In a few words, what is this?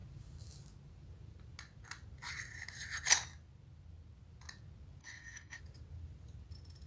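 metal scraping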